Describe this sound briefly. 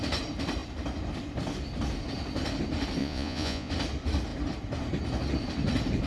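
Thameslink Class 700 electric multiple unit running in over station pointwork, its wheels clicking and clattering over rail joints and crossings.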